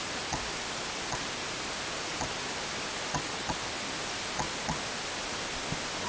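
Paintball markers firing off in the field: scattered single sharp pops, about eight in all at uneven spacing, two of them in quick pairs, over a steady hiss.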